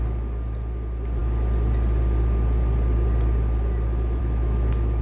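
A few faint, separate metallic clicks from a hook pick and tension wrench working the pins inside a lock cylinder, over a steady low hum.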